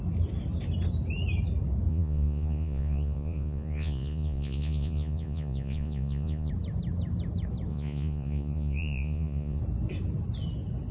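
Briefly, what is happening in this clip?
Outdoor evening ambience: birds calling in short, scattered chirps and whistles over a steady high-pitched insect drone, with a low steady rumble underneath.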